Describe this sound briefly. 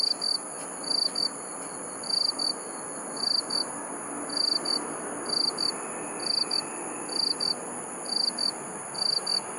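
Night insects calling.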